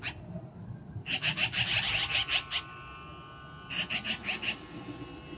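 Black-billed magpies giving harsh, rattling chatter calls in quick runs of notes: a short run at the start, a longer dense run about a second in, another about three and a half seconds in, and a brief one at the end. This is the scolding chatter magpies use when mobbing a cat.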